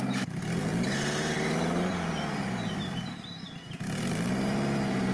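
Small 4x4 off-roader's engine revving under load as it crawls through swamp mud toward the water: the revs climb, fall away, dip briefly about three and a half seconds in, then climb again.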